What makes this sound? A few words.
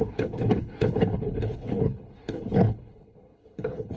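pliers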